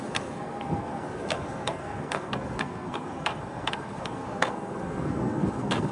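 Steady rushing noise of wind and choppy water, with a low rumble that grows louder about five seconds in. Sharp clicks break through it irregularly, one or two a second.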